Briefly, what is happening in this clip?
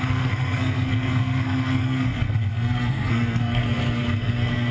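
Peugeot 207 S2000 rally car at stage speed, heard from inside the cabin: its 2.0-litre four-cylinder engine runs hard at high revs.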